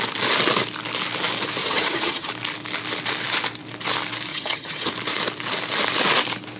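Clear plastic wrapper crinkling and crackling in irregular spurts as a squishy foam toy is pulled out of its bag. The crinkling stops abruptly shortly before the end.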